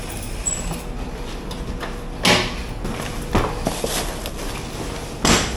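Lid of a food delivery box on the back of a bicycle flipped open with a sharp knock, some handling inside, then slammed shut with a second knock about three seconds later.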